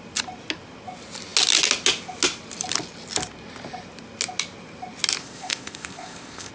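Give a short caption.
Self-adhesive vinyl sheet being peeled back off a Koala Pad drawing surface and pressed down again by hand, with crackling and clicking.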